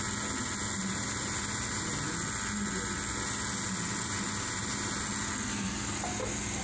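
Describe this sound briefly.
Rotary tattoo machine running steadily, a continuous electric hum made of several even tones, as the needle works ink into skin. The hum shifts slightly in pitch a few times.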